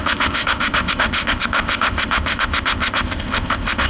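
A thumbnail being filed on coarse sandpaper: quick back-and-forth rasping strokes, about nine a second, pausing briefly about three seconds in. This is the coarse-grit shaping of a classical guitarist's nail.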